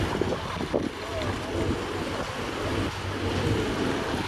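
Wind buffeting the microphone over steady outdoor noise, with faint distant voices and a few soft knocks.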